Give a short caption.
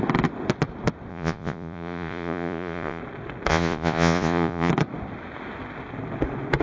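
Fireworks display.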